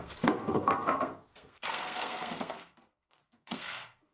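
Wooden knocks and clatter for the first second or so, then a cordless reciprocating saw cutting through 2x4 stubs fixed to the wall: one short cut, a brief blip, and from near the end a steady run.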